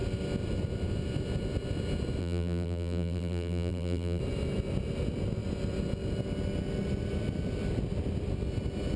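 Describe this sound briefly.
Motorcycle cruising at steady highway speed, its engine holding a nearly constant note under a heavy rush of wind on the bike-mounted microphone.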